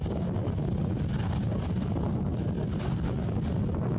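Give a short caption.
Boeing 777-300ER's GE90 jet engines during the landing rollout on the runway, a loud, steady low noise, with wind buffeting the microphone.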